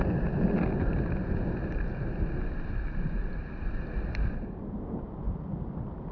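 Wind buffeting the microphone and mountain bike tyres rolling over a wet gravel trail: a loud, steady rumble. A fainter high hiss stops about four seconds in.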